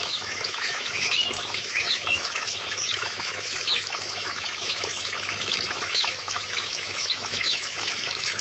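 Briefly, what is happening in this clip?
Small garden water feature trickling and splashing steadily into a stone pool, a continuous patter of little splashes. It is heard through a Ring security camera's microphone.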